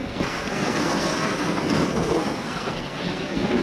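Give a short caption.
Skis scraping and skidding over packed snow at speed, with wind rushing over the microphone.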